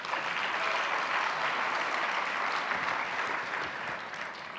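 Audience applauding, holding steady and then dying away over the last second or so.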